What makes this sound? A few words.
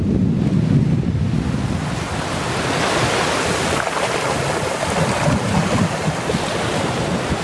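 ocean waves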